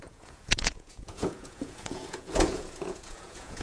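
Handling noise: a few soft knocks and bumps as the RC truck or the camera is shifted around. The strongest knock comes about two and a half seconds in.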